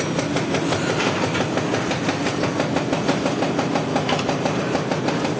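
JCB backhoe loaders' diesel engines running during demolition work, with a fast, regular clatter over a steady low drone.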